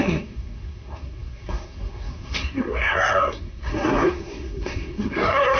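A young domestic cat meowing and yowling several times while she wrestles her own tail. The calls are drawn-out and bend up and down in pitch, and one is held for about a second a little after four seconds in.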